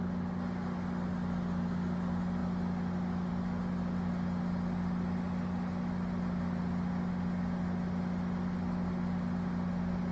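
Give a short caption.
GO Transit diesel locomotive standing at idle, a loud steady hum at one unchanging pitch over an even rumble.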